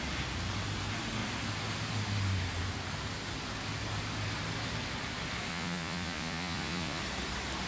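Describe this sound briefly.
Steady rain falling, with city traffic behind it.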